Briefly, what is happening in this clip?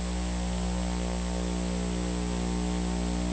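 Steady electrical mains hum: a low buzz with many overtones, unchanging throughout, with a faint steady high tone above it.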